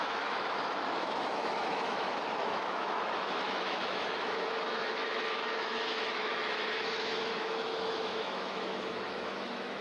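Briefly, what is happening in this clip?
Jet airliner's engines running loud as the plane passes.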